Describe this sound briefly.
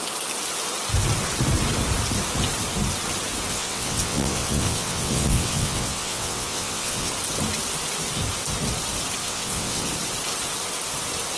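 Steady rain drumming on a tin roof, with rolling thunder.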